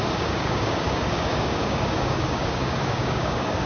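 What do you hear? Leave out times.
Steady outdoor background noise, an even hiss with a faint low hum, with no distinct events.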